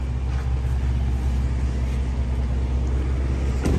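Lincoln Navigator's 3.5 L twin-turbo EcoBoost V6 idling, heard as a low steady rumble inside the cabin, with one sharp thump shortly before the end.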